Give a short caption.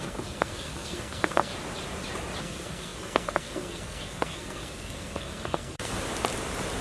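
A glass bowl being pressed and worked onto rolled dough on a tabletop to cut a round wrapper: scattered light knocks and taps.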